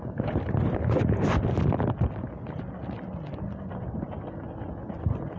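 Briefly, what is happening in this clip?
Irregular knocking and rustling from a handheld phone on a moving bicycle, with wind on the microphone.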